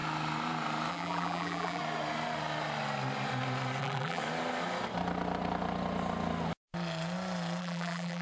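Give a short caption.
Diesel truck engines running hard under load in a truck pull: a loud, steady high-revving drone that wavers and dips in pitch.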